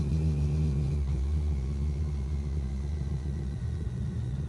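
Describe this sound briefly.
A 2017 Triumph Street Triple 765R's inline three-cylinder engine heard through an SC Project SC1-R titanium exhaust from on board. The engine note sinks slowly as the bike rolls off.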